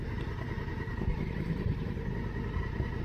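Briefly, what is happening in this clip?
Honda Africa Twin parallel-twin engine idling at a standstill, heard from the rider's helmet camera.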